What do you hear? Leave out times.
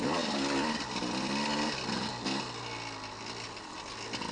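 Off-road racing motorcycle's engine revving up and down over and over as it is ridden, its pitch climbing with each opening of the throttle.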